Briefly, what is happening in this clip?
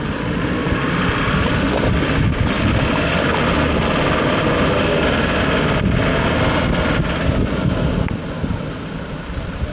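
Land Rover Defender's engine labouring through deep muddy ruts, its revs rising and falling several times.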